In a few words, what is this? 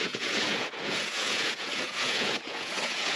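snow shovel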